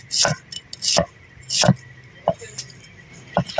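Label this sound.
water pouring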